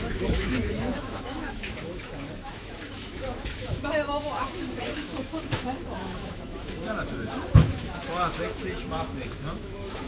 mettmann, markt
wochenmarkt morgens im frühjahr 07, gang um die kirche vorbei an diversen ständen
project: : resonanzen - neanderland - social ambiences/ listen to the people - in & outdoor nearfield recordings
marktplatz an der kirche, 19 April 2008